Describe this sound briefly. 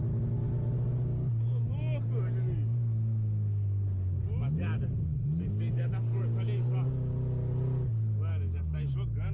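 Chevette's engine heard from inside the cabin while the car is being driven, revving up and dropping back again and again through the gears.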